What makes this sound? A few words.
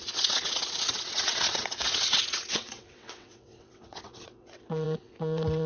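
plastic wrapper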